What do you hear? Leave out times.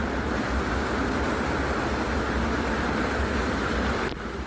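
Steady rushing noise with a low rumble of wind buffeting the microphone.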